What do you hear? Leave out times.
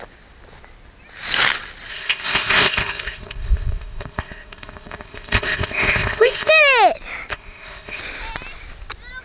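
Dry grass rustling and crackling against a model rocket's onboard camera as it is found and picked up, with two long shouted calls from people nearby. Later, handling rumble and wind on the camera's microphone as the rocket is carried by hand.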